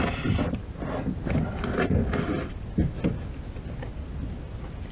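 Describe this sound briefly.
Handling noises as an air rifle is put away.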